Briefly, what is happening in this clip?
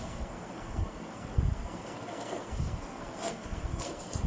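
Scissors snipping through stiff brown pattern paper in a run of short cuts, with the paper rustling as it is handled.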